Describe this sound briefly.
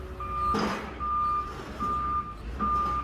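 XCMG XE215C crawler excavator's Isuzu diesel engine running steadily as the machine tracks up onto a lowboy trailer's ramps.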